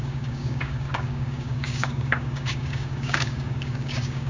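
Paper rustling and crackling in several short, sharp rustles as a hardcover book's fold-out page is opened out by hand, over a steady low hum.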